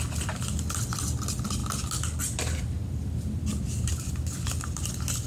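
Plastic spoon stirring and scraping against the inside of a small plastic cup, mixing white glue and paint, as a quick run of small clicks and scrapes over a low steady hum.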